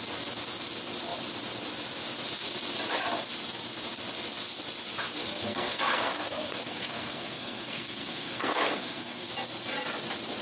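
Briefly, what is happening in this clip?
Spice masala sizzling steadily in hot oil in a non-stick frying pan.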